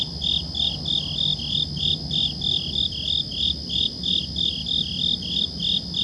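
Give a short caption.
Crickets chirping steadily.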